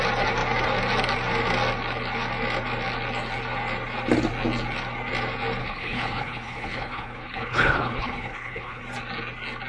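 Roulette ball rolling around the track of a spinning double-zero roulette wheel, a steady rolling sound that slowly fades, with a light knock about four seconds in and a louder one near eight seconds.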